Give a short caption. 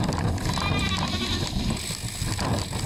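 Bicycle riding over a wet, muddy dirt path: a steady low rumble with scattered rattles from the tyres and frame.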